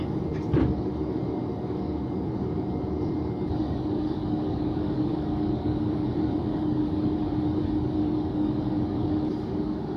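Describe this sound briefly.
Steady hum of an electric multiple unit passenger car's onboard equipment.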